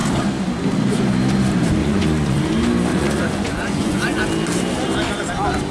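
A kabaddi raider's continuous chant, kept up without a break on one held breath. Other voices call out over it near the end.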